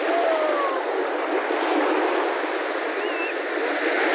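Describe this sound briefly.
Small sea waves washing in at the shoreline, the wash swelling louder a few times, with splashing as a child wades through the shallows.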